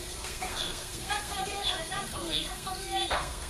Liyu Lake, Shoufeng Township - Tourists
At the lake, Tourists, Yacht region, Birdsong, Hot weather